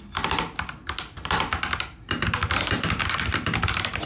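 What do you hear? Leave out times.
Fast continuous typing on an FL-Esports FL980 CP mechanical keyboard fitted with stock Kailh Box Red linear switches: a dense run of key presses with a few brief pauses.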